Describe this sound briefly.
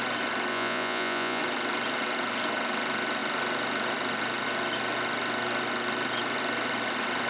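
Film projector running: a steady mechanical whirr with a fast, even clatter.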